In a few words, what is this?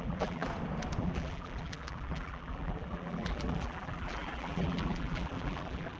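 bicycle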